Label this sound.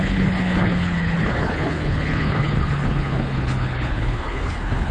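motorcycle engine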